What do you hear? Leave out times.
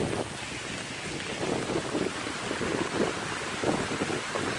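Heavy hurricane rain pouring steadily, with strong wind gusting in irregular surges.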